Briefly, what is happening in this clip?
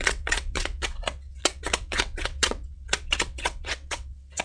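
A tarot card deck being shuffled by hand.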